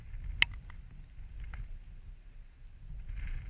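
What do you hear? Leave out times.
Wind buffeting the camera microphone with an uneven low rumble.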